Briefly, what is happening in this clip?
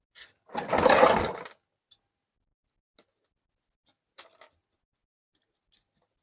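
Soil being worked into a bonsai pot: scattered light clicks and scrapes.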